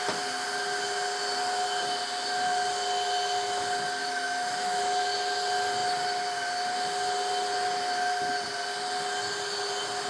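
Shark HydroVac and Tineco Floor ONE S3 cordless wet-dry vacuum mops running over a wet tile floor, a steady high motor whine over the rush of suction.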